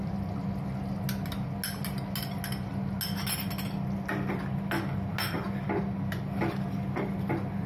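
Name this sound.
ladle and pot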